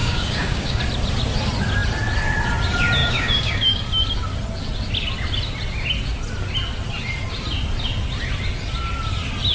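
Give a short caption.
Small birds chirping, many short quick calls with a few short whistled notes, over a steady low background rumble.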